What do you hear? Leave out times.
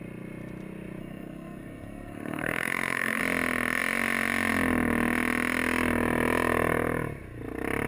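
Yamaha Grizzly 700 ATV's single-cylinder engine being throttled through deep water.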